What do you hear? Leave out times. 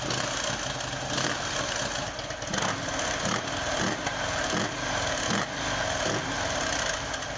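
A 2014 Harley-Davidson CVO Road King's Twin Cam 110 V-twin engine idling through an exhaust with the catalyst removed and home-made baffles fitted.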